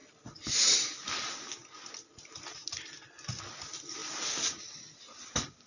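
Two short breathy puffs close to the microphone, like a person's breaths, the first about a second in being the loudest, with a few light clicks and a sharp click near the end.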